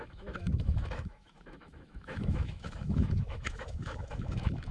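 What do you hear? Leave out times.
Kelpie sheepdog panting as it runs, heard from a camera strapped to its body, with close knocks and rustling from its running and repeated low rumbling surges from the camera's movement.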